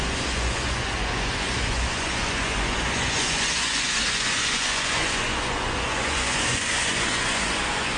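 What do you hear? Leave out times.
Street traffic.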